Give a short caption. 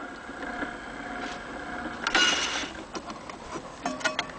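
Vintage gramophone's clockwork spring motor and governor running with a steady buzzing whir, broken by sharp clicks and knocks from handling the mechanism and the wooden cabinet.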